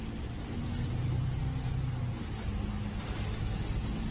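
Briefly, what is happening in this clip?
Diesel bus engine and road rumble heard from inside the moving bus, the engine note slowly rising and falling as it changes speed.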